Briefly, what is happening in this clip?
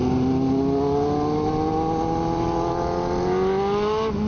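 Kawasaki Z750's inline-four with a 4-into-1 exhaust, ridden under way.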